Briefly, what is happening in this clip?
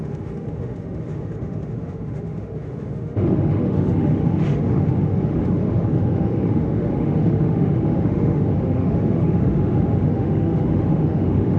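Jet engine noise inside the cabin of an Embraer E190 over the wing, from its General Electric CF34-10E turbofans along with the rumble of rolling on the runway during takeoff.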